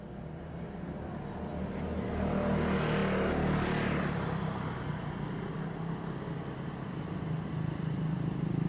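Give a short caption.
Motor vehicles passing close by one after another.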